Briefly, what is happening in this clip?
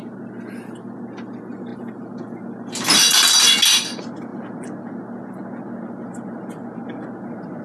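Fasco Charleston 52-inch ceiling fan running, its motor giving a steady hum. Three short bursts of clicking and rattling break in.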